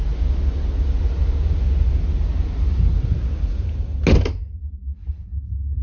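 Wind buffeting the microphone with a low rumble underneath. About three and a half seconds in, the cabin's balcony door shuts with one loud thud, and the wind hiss cuts off at once, leaving only a low steady rumble.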